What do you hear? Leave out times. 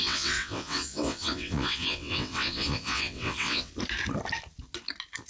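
Close-miked chewing of spicy braised abalone.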